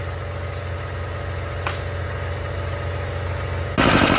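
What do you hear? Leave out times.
Air impact wrench hammering on the bolts of a truck leaf spring's bolted bracket, in long runs.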